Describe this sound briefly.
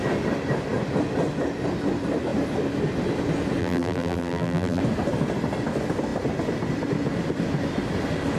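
Long freight train of Norfolk Southern TopGon coal gondolas rolling steadily past: a constant rumble of steel wheels on rail, with repeated clicking as the wheels cross the rail joints.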